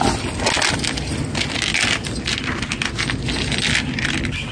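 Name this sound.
metal chain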